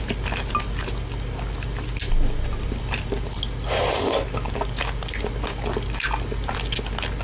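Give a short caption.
Close-miked eating sounds: chewing soft, chewy tteokbokki rice cakes and fish cake in sauce, with wet mouth sounds and many short clicks.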